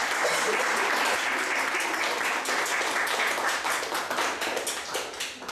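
Audience applauding, a dense clapping that thins out near the end.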